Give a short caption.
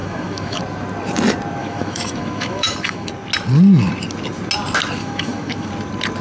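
Eating noises: chewing and a metal spoon and fork clinking and scraping against a ceramic plate of rice, with several sharp clinks.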